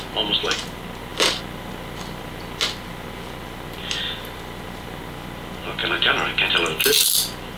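Someone eating popcorn: a few separate sharp crunches, then a denser run of crunching and rustling that builds to its loudest near the end.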